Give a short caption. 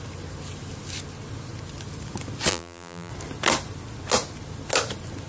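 Hands squeezing and poking slime, making sharp pops and clicks that come in clusters of several at a time, separated by quieter stretches of soft squishing.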